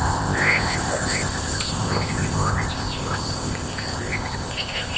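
Outdoor nature ambience of birds calling in short, scattered chirps, with a faint high pulse repeating about twice a second and a steady low hum underneath.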